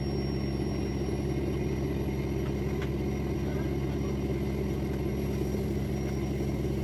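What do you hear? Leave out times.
Fishing boat's inboard engine running steadily under way, a constant low drone.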